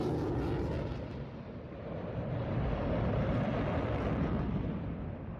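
Jet noise from an F-22 Raptor's twin F119 turbofan engines as the fighter passes overhead and flies away. The high hiss fades after about a second and a half, leaving a deep rumble that eases near the end.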